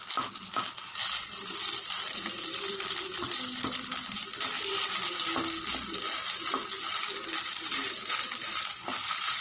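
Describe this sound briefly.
Cooked rice and carrot masala sizzling in oil in a pan while a wooden spatula stirs and scrapes it through.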